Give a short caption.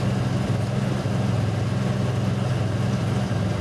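1999 Ford Ranger's engine idling with a steady, even hum.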